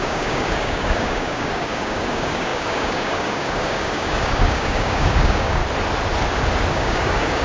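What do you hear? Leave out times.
Ocean surf breaking and washing up a sand beach: a steady wash of waves that swells and eases.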